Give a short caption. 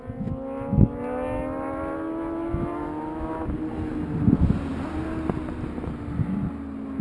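A vehicle engine accelerating.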